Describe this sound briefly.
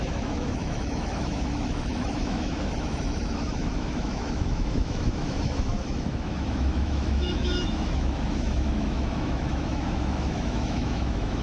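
Steady outdoor city background noise, a continuous traffic-like rumble with no single event standing out.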